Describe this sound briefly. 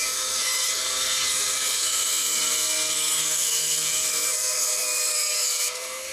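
Grinder motor running with a steady hum while a knife blade is ground on the wheel, making a continuous high hiss.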